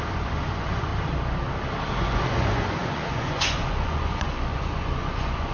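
Vehicle engine idling with a steady low rumble, and a single sharp crack about four and a half seconds in.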